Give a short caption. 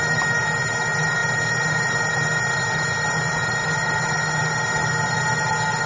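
Yamaha Seawing underwater scooter's electric motor and propellers running steadily underwater, heard through the camera housing as a constant whine of several fixed tones over a rushing hiss.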